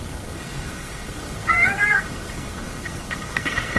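Running feet splashing into shallow sea water near the end. About halfway through, a brief two-note pitched call from an unseen animal or voice.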